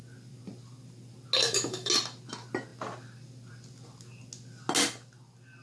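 Kitchen handling noises: a cluster of clinks and knocks from dishes and utensils about a second in, then one sharp knock near the end, over a steady low hum.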